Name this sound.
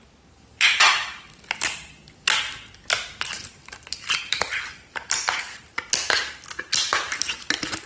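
slime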